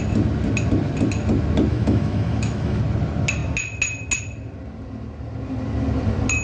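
Steel spoon tapping and clinking against a small steel bowl: light metallic taps at first, then a quick cluster of four sharp ringing clinks about three and a half seconds in and two more near the end. Under them is a steady low rushing noise that drops away about three and a half seconds in.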